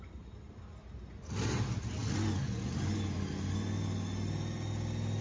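An engine starts up suddenly about one and a half seconds in and keeps running at a steady idle, loud over the low background hum.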